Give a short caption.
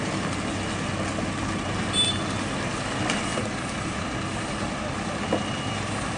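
UD Quester tanker truck's diesel engine running under load on a muddy climb.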